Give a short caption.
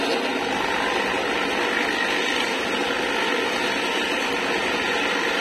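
Bench drill press motor running steadily while its bit cuts into a wooden board that is slid sideways under it, clearing a shallow recess.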